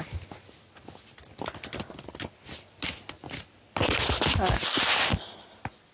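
Typing on a laptop keyboard close to the microphone: a few scattered keystrokes, then a loud, rapid flurry of keys about three and a half seconds in.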